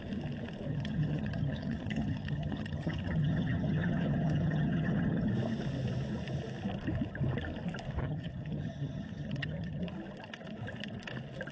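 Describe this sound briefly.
Underwater scuba breathing.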